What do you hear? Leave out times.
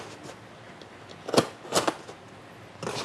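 Cardboard shipping box being opened by hand: a knife cutting the packing tape and the box's flaps and sides scraping and rustling, in a few short scrapes and taps.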